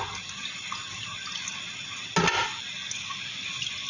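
Washed mutton trotters dropped into an empty aluminium pot: two clunks about two and a half seconds apart, over a steady hiss.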